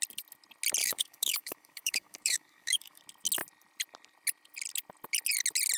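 Volkswagen Super Beetle front drum brake shoes and return springs being worked off the backing plate: a quick run of short metallic scrapes and squeaks with sharp clicks.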